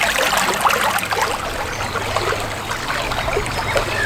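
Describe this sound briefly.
Steady rain falling on grass, with single drops ticking.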